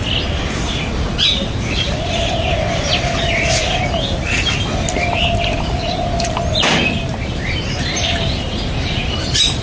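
Small birds chirping and calling steadily, with a faint drawn-out tone coming and going beneath them and a few sharp clicks, the loudest about six and a half seconds in.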